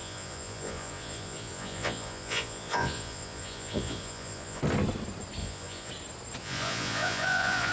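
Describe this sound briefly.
Outdoor rural ambience with a steady high-pitched insect chirring.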